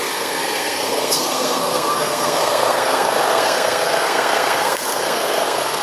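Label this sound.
ambient noise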